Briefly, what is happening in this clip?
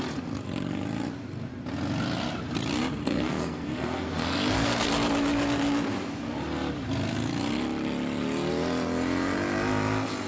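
Sport motorcycle engine revving hard during stunt riding, its pitch climbing and dropping again and again as the throttle is worked.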